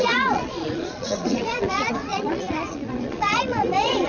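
A group of young children's voices chattering and calling out, mixed with adult speech, as they play together.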